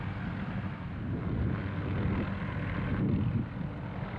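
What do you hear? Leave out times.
Rotors and turboshaft engines of low-flying Mi-2 and MD500 helicopters.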